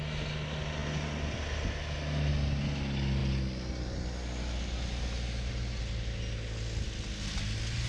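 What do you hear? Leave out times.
An engine drones steadily.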